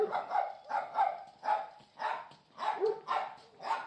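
A dog barking repeatedly, about two barks a second.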